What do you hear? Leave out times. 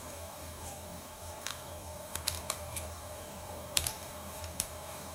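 Plastic K'nex rods and connectors clicking and snapping together as pieces are fitted by hand.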